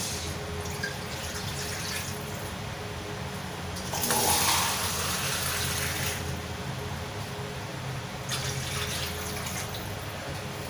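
Water running and splashing into a metal wok from a tap, loudest for about two seconds some four seconds in, with weaker trickles before and after.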